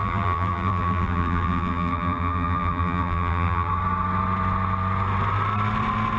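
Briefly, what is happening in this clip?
Motorcycle engine running at road speed, its pitch rising and falling with the throttle.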